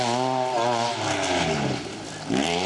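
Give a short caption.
Cross-country rally 4x4 engines driven hard on dirt tracks, revving up and down through gear changes.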